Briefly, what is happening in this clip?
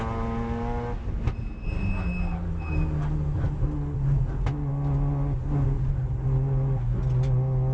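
Turbocharged twin-rotor rotary engine of a Mazda RX-7 FD3S race car, heard from inside the cabin under hard acceleration.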